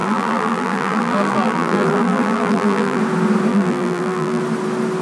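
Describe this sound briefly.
A steady electrical hum with a low buzz underneath.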